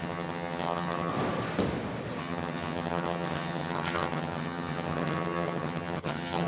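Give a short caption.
Busy bowling alley: a steady rumble of bowling balls rolling down the lanes, with a few sharp knocks and clatters of balls striking pins.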